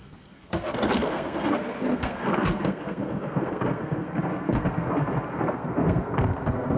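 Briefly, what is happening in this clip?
Thunder from a very close lightning strike.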